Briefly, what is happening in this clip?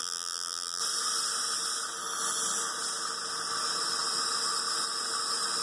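Dental saliva ejector sucking in the patient's mouth: a steady hiss.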